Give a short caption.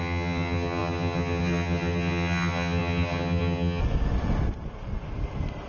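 Motorcycle riding noise: wind rushing over the microphone with the engine and tyres underneath.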